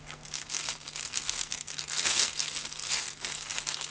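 Thin plastic bread wrapper crinkling as it is handled, a run of small crackles that is loudest about two seconds in.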